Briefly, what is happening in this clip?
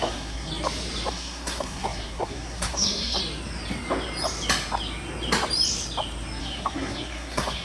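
A hen clucking while her brood of ducklings peep continually, with many short high peeps that fall in pitch.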